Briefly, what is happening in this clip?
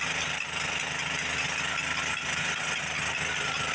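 Engine of a portable water pump running steadily under load, with the hiss of high-pressure hose jets spraying water.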